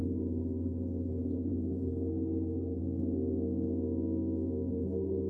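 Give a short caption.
Large hanging gong played with a soft felt mallet: repeated light strokes keep up a sustained wash of deep, overlapping tones with a strong low hum.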